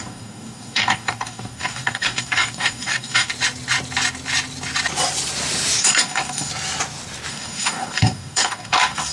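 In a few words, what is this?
tools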